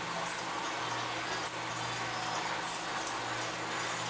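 Steady low hum of workshop machinery, with a short high-pitched chirp repeating evenly about once every 1.2 seconds.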